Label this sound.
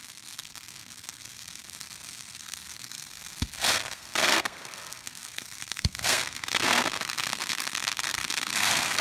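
firework fountain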